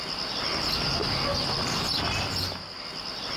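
Insects chirring in a steady, high, continuous drone, with a faint outdoor background hiss.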